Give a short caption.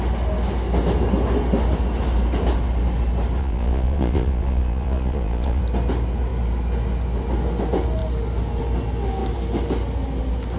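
Hankyu electric train running, heard from inside the passenger car: a steady rumble of wheels on rails, with scattered sharp clicks.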